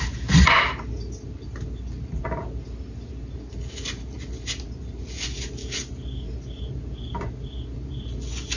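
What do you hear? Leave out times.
Kitchen knife cutting apples on a cutting board.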